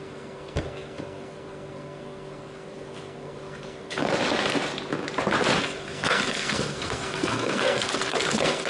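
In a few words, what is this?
foil pouches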